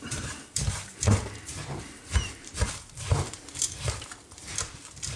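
Thick muesli-bar mass of oats, nuts and cocoa nibs being mixed in a bowl: irregular knocks, scrapes and rustles, the loudest about a second in.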